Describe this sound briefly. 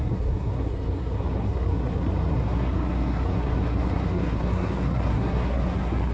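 Scania R450 truck's 13-litre inline-six diesel idling steadily with the truck standing still, heard from inside the cab.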